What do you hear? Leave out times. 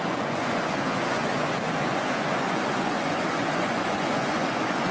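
Mountain stream of the Oirase Gorge rushing in a steady, loud hiss of water.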